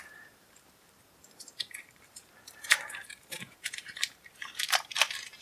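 Plastic shrink wrap being peeled off a small deck of cards: a few faint clicks, then quick crinkling crackles growing more frequent from about halfway in.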